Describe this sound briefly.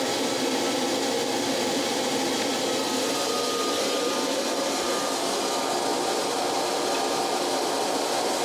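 Home-built fluid bed coffee roaster running, its hot-air blower making a steady rushing noise with a faint whine as it tumbles the beans.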